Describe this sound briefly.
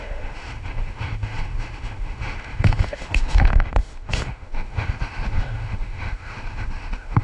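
Indistinct voices of people talking nearby.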